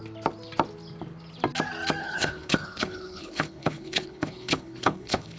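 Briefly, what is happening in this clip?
Cleaver chopping green onions on a wooden cutting board.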